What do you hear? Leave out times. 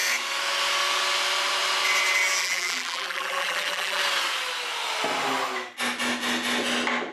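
Hand tools and a power tool working on a motorcycle exhaust pipe joint.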